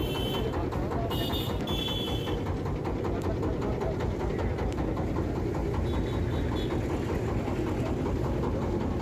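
Boat engine running steadily, heard from aboard the moving boat.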